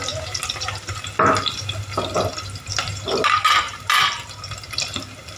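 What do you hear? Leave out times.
A metal ladle scraping and clinking against a stainless steel pot, stirring sliced shallots that fry in oil with a light sizzle.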